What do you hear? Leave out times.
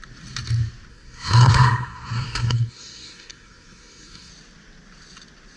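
Ski edges scraping across hard-packed snow as a slalom racer carves through the gates.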